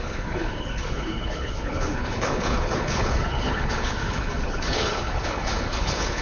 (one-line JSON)
{"title": "Paris, Place De La Republique, Metro station entrance", "date": "2011-05-20 11:15:00", "description": "Metro station entrance", "latitude": "48.87", "longitude": "2.36", "altitude": "39", "timezone": "Europe/Paris"}